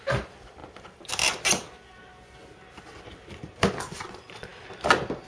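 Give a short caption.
Scattered rustles, scuffs and a few sharp clicks of handling noise as the camera is moved close over a parked snowmobile's plastic bodywork.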